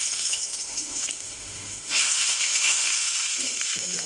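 Eggplant pieces sizzling in hot oil in a frying pan, a steady hiss that grows louder about two seconds in as another piece is laid in.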